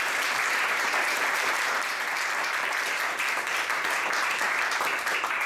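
Audience applauding, a steady round of clapping that dies away at the end.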